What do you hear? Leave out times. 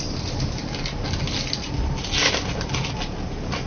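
Tomato sauce bubbling and popping in a wok.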